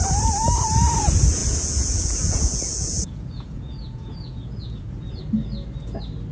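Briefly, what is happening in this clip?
A hen gives a short wavering call over a loud, steady high hiss.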